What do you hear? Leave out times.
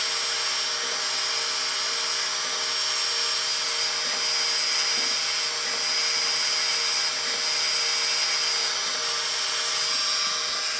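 CNC lathe turning a cast aluminium part under flood coolant: the spindle and drives give a steady whine, with the hiss of the tool cutting and coolant spraying.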